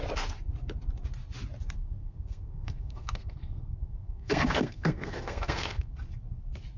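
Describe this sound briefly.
Hands handling and unpacking cosmetics packaging.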